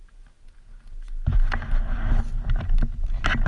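Rumbling, rubbing handling noise on a helmet-mounted camera as the wearer moves and the helmet tips. It starts suddenly about halfway through, stays loud and uneven, and has a few sharper knocks near the end.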